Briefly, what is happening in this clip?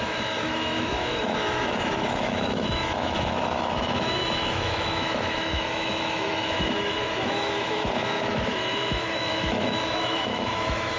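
Electric hand mixer running steadily with a motor whine, its twin beaters whipping condensed milk and all-purpose cream in a stainless steel bowl, with irregular clatter as the beaters touch the bowl.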